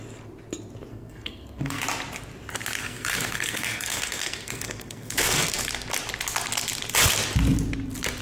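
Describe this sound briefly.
Close-up chocolate-eating sounds.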